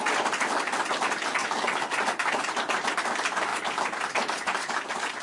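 A small audience applauding: many hands clapping together in a steady patter.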